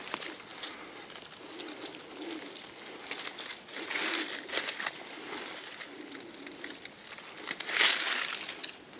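Dry fallen leaves and forest-floor litter rustling and crackling as a hand brushes them aside. It comes in several bursts, the loudest near the end.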